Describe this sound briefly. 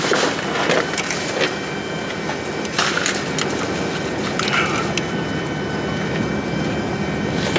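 A vehicle engine runs with a steady low rumble.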